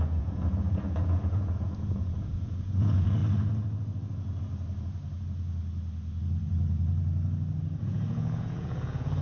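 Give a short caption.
Rally car's engine running loud with a deep rumble, its pitch stepping up and down with the throttle.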